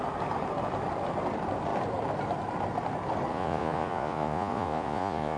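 Large crowd cheering in a steady roar.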